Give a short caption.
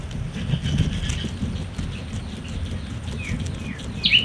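A bird calling in a series of sharp, falling chirps.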